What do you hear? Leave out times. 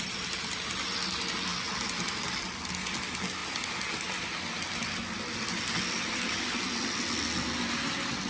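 N scale model train running on its track.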